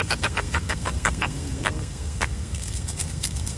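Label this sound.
keepnet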